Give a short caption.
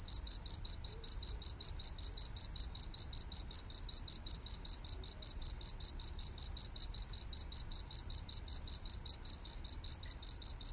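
Cricket chirping steadily: one high-pitched note repeated in even, rapid pulses without a break.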